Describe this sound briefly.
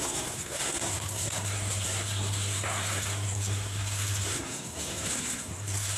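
Wet cement and sand mud and dry sand and ash crumbled by hand and dropped into a plastic tub: soft crumbling, sifting patter and a few sharper plops as lumps land. A low hum comes and goes behind it.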